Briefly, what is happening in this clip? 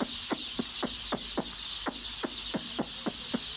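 A shed full of two-to-three-day-old chicks peeping continuously as a dense, high chorus.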